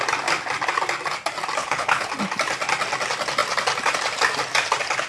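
Wire balloon whisk beating thick, creamy cheesecake filling by hand in a bowl: a fast, steady run of clicks and scrapes as the wires hit the side of the bowl.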